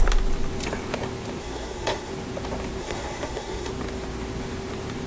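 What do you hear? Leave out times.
Plastic packaging being worked open by hand: a few small clicks.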